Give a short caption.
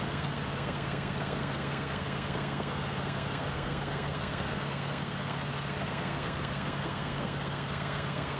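Motorboat under way, its engine running with a steady low drone over the rush of its wake, with wind on the microphone.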